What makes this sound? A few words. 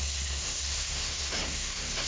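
stir-frying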